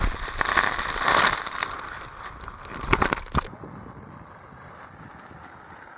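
A loud knock, then splashing water and crinkling wet plastic as a body slides along a wet plastic sheet right up to the microphone, lasting about three and a half seconds. It then cuts abruptly to a faint, steady outdoor background.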